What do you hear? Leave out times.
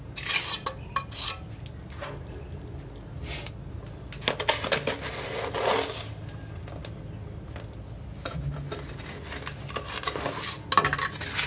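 Steel trowel scraping and tapping wet cement mortar into the gap around a water pipe through a cement wall, in irregular clinks and scrapes. The gap is the unsealed pipe hole that let rainwater run in onto the ceiling.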